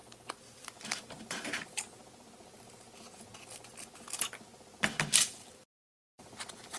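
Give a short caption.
Crinkling and crackling of a small plastic sachet of chocolate cream being torn open and squeezed out over a clear plastic tray.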